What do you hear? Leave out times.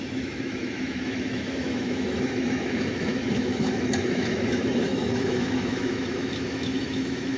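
Intermodal freight train of trailer and container wagons passing close by.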